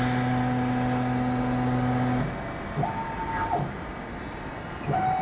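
Motor of a woodworking CNC boring machine running as it bores a 17 mm-deep hole into an 18 mm high-gloss panel. A steady hum runs for the first two and a half seconds, a short higher-pitched tone follows about three seconds in, and a steady whine starts again near the end.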